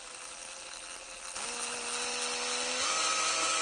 electric drill various speeds
power, tool, machine